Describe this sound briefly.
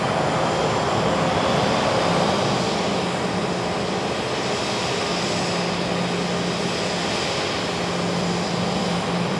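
Boeing 737-700's CFM56-7B jet engines running at low taxi power as the airliner taxis: a steady rush of engine noise with a faint high whine.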